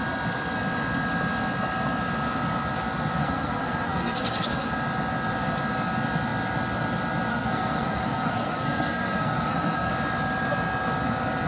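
A litter of puppies eating canned dog food together from one bowl, chewing and lapping, over a steady hum. A brief high sound comes about four and a half seconds in.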